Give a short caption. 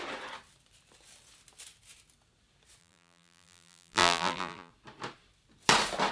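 Metal flow-ring fidget toy clinking and rattling as its thin rings are stretched and collapsed between the hands.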